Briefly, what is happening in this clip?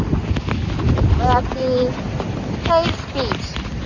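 Wind buffeting the phone's microphone with a constant low rumble and hiss.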